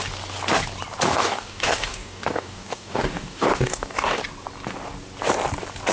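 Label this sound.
footsteps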